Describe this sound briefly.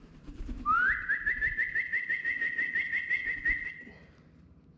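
Person whistling a recall call to a cockatiel: a short steady note that drops in pitch, a quick rising note.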